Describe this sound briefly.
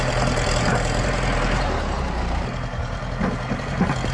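Orange Kubota tractor's diesel engine running steadily as its front dozer blade pushes an uprooted tree stump through loose soil, with scattered sharp knocks and cracks.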